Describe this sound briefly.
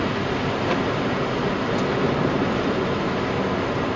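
Steady road noise inside a moving car's cabin: tyres on wet asphalt and the engine at a steady cruise.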